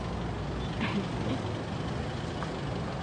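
Steady low rumble of a motor vehicle engine running nearby, with a brief higher sound about a second in.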